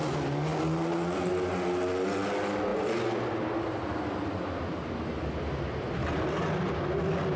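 Tyrrell Formula 1 car's engine running and revving as it drives around, its pitch rising and falling with the throttle.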